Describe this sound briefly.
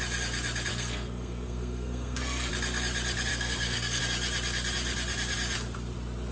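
Old Toyota Crown's engine being cranked over steadily and at length by its starter motor on a weak battery, without firing.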